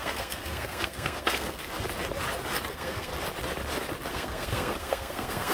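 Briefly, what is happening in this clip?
Wind buffeting the phone's microphone, a continuous rough rumble, with irregular knocks and rustles from handling throughout.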